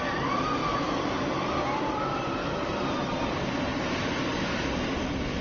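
Big Thunder Mountain runaway mine-train roller coaster running along its track with a steady loud rumble, and a few brief sliding high squeals over it.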